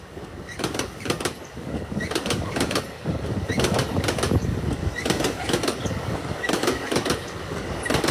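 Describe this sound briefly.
Two long blasts of the NJ Transit ALP-46 electric locomotive's chord horn.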